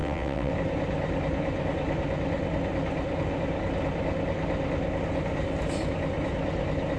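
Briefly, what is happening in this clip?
Engine of a MAN NG313 articulated city bus running steadily, heard inside the passenger cabin as an even hum that holds one pitch without revving up or down.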